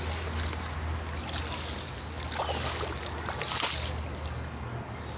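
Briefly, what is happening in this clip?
Pond water sloshing and splashing around a person wading and gathering a wet cast net by hand.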